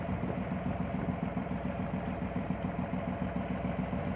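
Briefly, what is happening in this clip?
Engine of a small wooden harbour launch running steadily under way, with a fast, even beat.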